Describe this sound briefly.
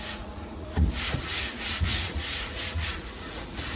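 A cloth rubbing over a kitchen cabinet shelf in quick back-and-forth wiping strokes. The wiping comes in several spells.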